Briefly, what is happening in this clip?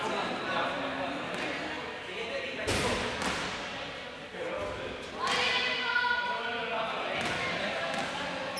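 Voices and shouts of players echoing in a large sports hall, with balls bouncing and thudding on the court floor now and then.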